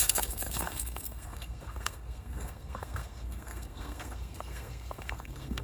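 Footsteps crunching in fresh snow as a dog and a person walk, heard as irregular soft crunches and clicks over a low steady rumble.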